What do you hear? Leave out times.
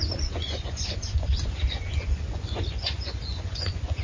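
Small birds chirping in the background over a steady low rumble, with a few irregular low thumps.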